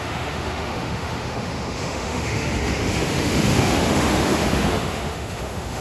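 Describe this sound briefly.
Small ocean waves breaking and washing up a sand beach.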